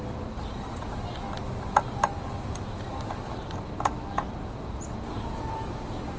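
Two pairs of sharp small clicks, a couple of seconds apart, from a hand tool and fingers working on a gauge in a plastic instrument-cluster housing. Steady faint background hiss throughout.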